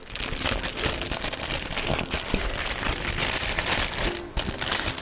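Thin plastic wrapping crinkling and crackling as a small package is handled and opened by hand. Dense, irregular crackles go on throughout.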